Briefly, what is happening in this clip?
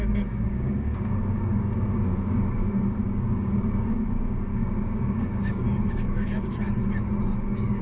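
Steady engine and road drone heard inside the cabin of a modified Skoda Octavia vRS Mk1 with a hybrid turbo, cruising at an even pace with no hard acceleration.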